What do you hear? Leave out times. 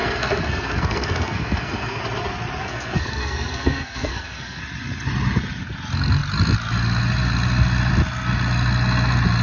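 Kubota tractor's diesel engine running steadily under load as it pulls a disc plough through the soil.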